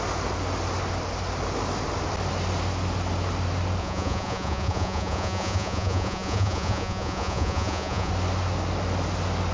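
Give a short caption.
Wind buffeting the microphone over choppy water: a steady rushing noise with brief louder swells of hiss now and then.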